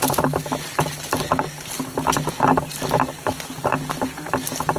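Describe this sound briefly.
Footsteps of backpackers walking along a dry, leaf-strewn forest path: a steady run of short, irregular steps and rustles.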